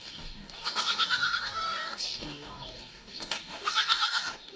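A goat bleating twice with a quavering pitch, a long call about a second in and a shorter one near the four-second mark.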